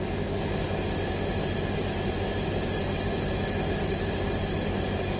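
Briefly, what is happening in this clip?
A steady rushing noise with a low hum, unchanging throughout.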